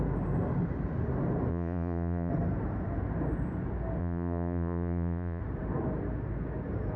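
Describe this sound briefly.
Low, steady rumble of distant engine noise, slowly fading.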